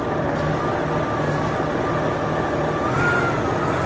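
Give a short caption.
Heavy diesel machinery running steadily.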